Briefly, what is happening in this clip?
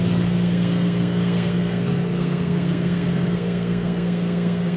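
Jeep 4.6-litre straight-six stroker engine running on an engine dynamometer during a power pull.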